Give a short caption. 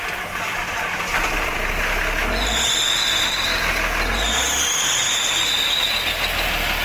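Diesel coach engine being restarted after a fuel filter change let air into the fuel line.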